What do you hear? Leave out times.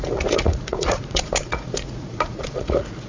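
Warm water poured from a glass measuring cup into a stoneware crock of sourdough starter and stirred into the flour with a wooden spoon: wet stirring and scraping, with a few sharp knocks against the crock.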